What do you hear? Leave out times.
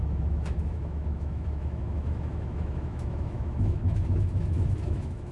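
Bus engine and road noise heard from inside the moving bus.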